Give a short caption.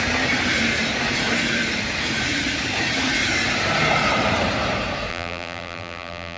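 Deutsche Bahn Intercity passenger train passing at speed: the rumble and rail noise of its coaches on the track.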